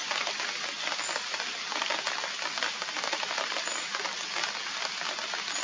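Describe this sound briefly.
Steady crackling hiss of outdoor background noise, with about ten short, faint, high-pitched chirps scattered through it.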